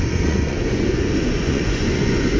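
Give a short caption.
Loud, steady wind noise buffeting the action camera's microphone as the rider rushes down a long zip line at 40 to 50 mph.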